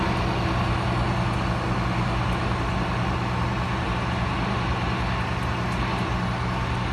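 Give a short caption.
MAN D2066 six-cylinder diesel of a MAN NL323F bus with ZF EcoLife automatic gearbox, running under way, heard from inside the passenger cabin with road rumble.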